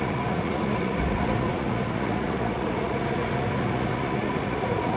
gimnazija, Maribor, Slovenia - atrium resonance
an ancient vending machine resonates in the 2nd floor atrium of the highschool, while distant voices can be heard from elsewhere in the building